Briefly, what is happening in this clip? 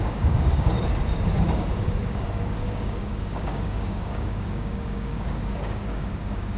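Heavy diesel equipment at work: a John Deere excavator and a Western Star 4900 tri-drive dump truck running steadily while rock is loaded into the steel dump box.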